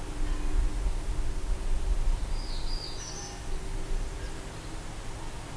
Buoy, Ucluelet, BC
Noises from distant buoy, boat and bird in fog